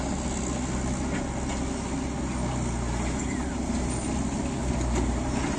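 Diesel engine of a dumper truck running steadily with a constant low hum.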